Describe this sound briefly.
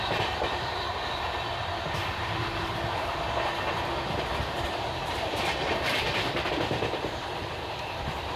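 Indian Railways express passenger train running along the line, heard from on board: a steady rumble of wheels on rail with clickety-clack over the rail joints and a sharp click now and then.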